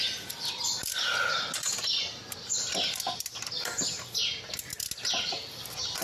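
Small birds chirping repeatedly in short falling chirps, with scattered sharp clicks and taps from hand work fitting nuts onto the scooter's exhaust.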